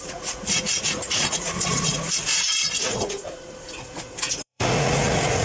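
Light metallic clinks and knocks in a quick, irregular run, as metal gear is handled around a stainless steel tube frame. A little before the end the sound cuts out for a moment and gives way to a steady hiss.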